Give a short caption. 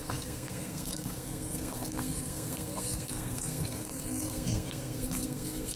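Dog licking and nibbling at its paw: faint, irregular wet licking and chewing clicks.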